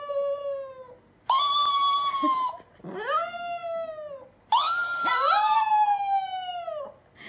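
A Chihuahua howling: four long, drawn-out howls, each rising in pitch and then sliding slowly down, with short breaths between them.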